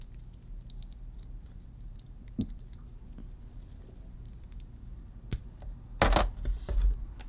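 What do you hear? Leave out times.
Small plastic clicks and scratches from handling a MAFEX Carnage action figure's parts.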